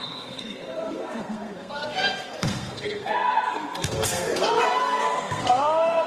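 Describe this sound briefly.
Volleyball rally in a gym.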